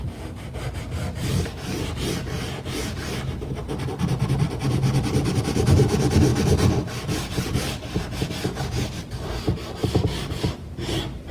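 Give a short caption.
Dry drawing stick scratching and rubbing across paper in many short, quick strokes, a sketch being drawn and shaded by hand.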